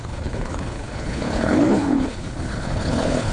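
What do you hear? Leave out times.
Dirt bike engine running on the move.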